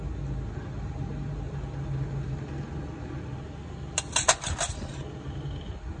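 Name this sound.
hum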